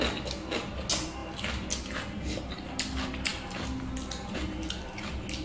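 Close-up eating sounds: wet smacks of chewing and a hand squishing and scooping water-soaked rice (pakhala) in a steel plate, a string of short wet clicks and squelches.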